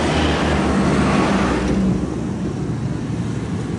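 Street traffic: a car passes close by, its engine hum and tyre noise loud for about two seconds before dropping away to quieter traffic.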